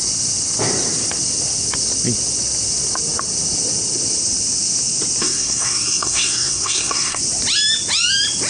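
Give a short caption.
Steady high drone of summer insects, with scattered short chirps and ticks.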